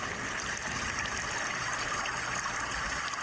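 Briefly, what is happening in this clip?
Heavy rain pouring onto wet pavement.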